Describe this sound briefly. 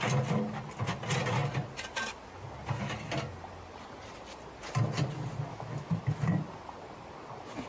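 Portable sheet-metal tent stove being assembled by hand: irregular metal knocks, clanks and rattles as its parts and chimney pipe are fitted, with boots shifting on snowy ground.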